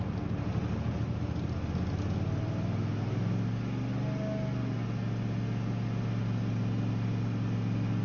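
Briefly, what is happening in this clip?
CFMoto 450MT's parallel-twin engine running under load on a roller chassis dyno, loud and continuous, with its clutch switch bridged so the ECU runs its clutch-in ignition timing map. The engine note holds steady for about half the time.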